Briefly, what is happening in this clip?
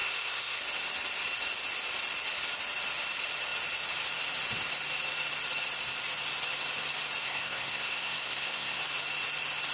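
Steady industrial machine noise from plastic pellet conveying and box-filling equipment: a continuous hiss with a high-pitched whine.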